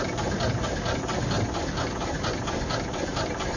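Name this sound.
steam engine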